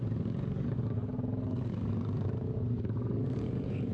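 A motor vehicle's engine running steadily with a low, even drone.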